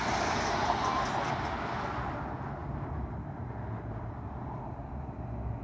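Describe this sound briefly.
Cadillac ATS-V's twin-turbo V6 accelerating past amid steady street traffic.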